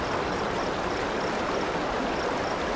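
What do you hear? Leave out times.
Steady rush of flowing river water.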